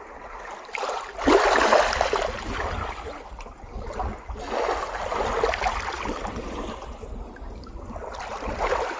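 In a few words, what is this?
sea waves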